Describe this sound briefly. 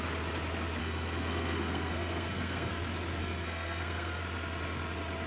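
Powertrac Euro 55 tractor's diesel engine running steadily under load, driving a rotavator through wet paddy mud.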